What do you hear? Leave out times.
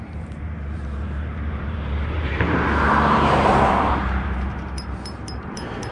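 Traffic crossing the road bridge overhead: a low rumble and two vehicle passes that swell and fade.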